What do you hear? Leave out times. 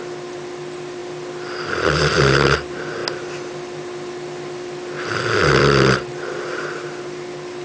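A sleeping dog snoring.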